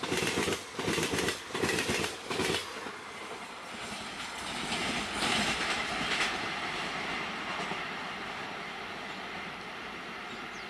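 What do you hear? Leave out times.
Indian express passenger train passing at speed: a rising rumble as it nears.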